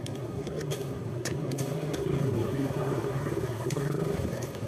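A motor vehicle engine running steadily, with a couple of louder swells, and a few short sharp clicks of hand tools working a wire.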